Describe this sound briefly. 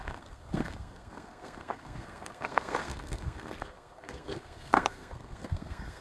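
Footsteps on gravelly desert ground: irregular steps with a few sharper knocks.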